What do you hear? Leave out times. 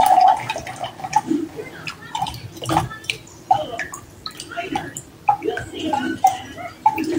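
Water draining from wet wheat seeds through a plastic colander into a plastic basin, faint.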